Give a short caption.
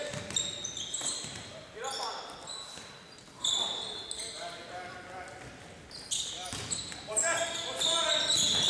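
Basketball game in a gym: a basketball bouncing on the hardwood court, with players and spectators calling out throughout.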